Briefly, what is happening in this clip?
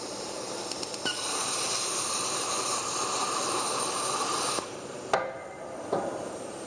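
Plasma cutter cutting metal.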